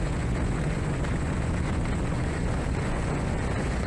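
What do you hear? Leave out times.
Airflow rushing over a tail-mounted micro action camera's microphone on a flying RC model Drifter ultralight, with the model's propeller droning steadily underneath.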